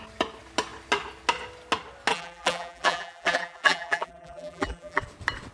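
A cleaver chopping repeatedly into the end of a fresh green bamboo tube standing on a wooden stump, splitting it lengthwise: sharp chops about two or three a second, with a quick run of strikes near the end.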